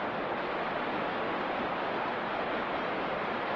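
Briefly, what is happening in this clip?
Steady, loud rushing of water, with no break or change.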